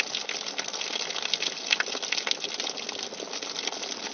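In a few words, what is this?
rain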